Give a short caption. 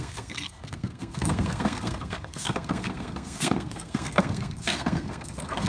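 A miniature schnauzer and a small curly-coated dog play-fighting on a mesh pool cover: claws clicking and scrabbling.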